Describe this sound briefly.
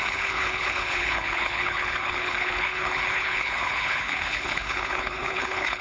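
Off-road race vehicle's engine running under way, heard from an onboard camera, under a dense rushing rumble of wind and drivetrain noise.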